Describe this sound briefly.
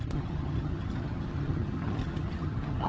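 Steady low rumble of wind buffeting the microphone along with the rolling noise of a mountain bike on a dirt and sand trail.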